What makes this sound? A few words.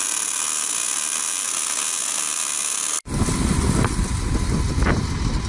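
factory noise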